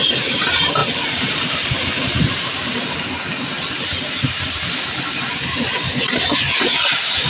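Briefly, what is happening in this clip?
Bitter gourd pieces sizzling as they fry in oil in a metal kadhai, with a spatula scraping and stirring against the pan.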